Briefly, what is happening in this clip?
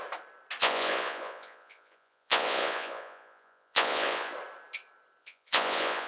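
Norinco MAK-90 semi-automatic AK-pattern rifle in 7.62x39mm fired in slow single shots.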